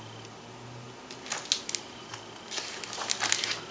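Paper rustling as a page of a hardcover picture book is turned: a few soft crinkles, then a quicker cluster of them near the end.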